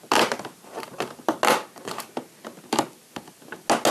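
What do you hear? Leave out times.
Cardboard door of a Lego advent calendar being pushed in and torn open by hand.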